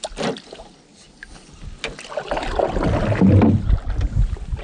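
Canoe paddle strokes through lake water beside an aluminum canoe: a few light clicks early on, then a swelling rush and splash of water as a stroke is pulled, loudest about two thirds of the way through.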